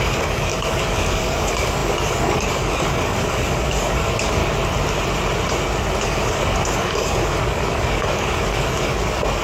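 Sliced pork balls, green chillies and spring onion sizzling in a non-stick wok as they are stir-fried with a wooden spatula: a steady sizzle with scattered light clicks and scrapes of the spatula against the pan.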